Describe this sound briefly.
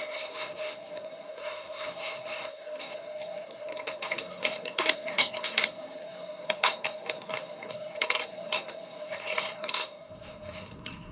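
Drill press motor running.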